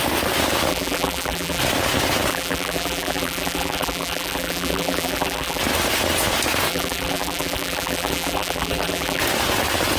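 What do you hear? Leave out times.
Heavy rain falling steadily, a continuous hiss dotted with countless small drop hits.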